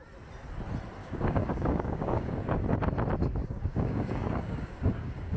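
Wind buffeting the microphone, rising sharply about a second in and going on in gusts, with people talking nearby.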